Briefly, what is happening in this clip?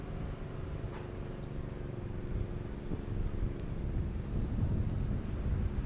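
Street traffic: a steady rumble of passing motorbike and car engines.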